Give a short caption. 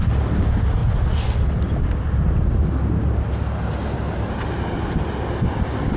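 Wind buffeting the microphone over surf and water.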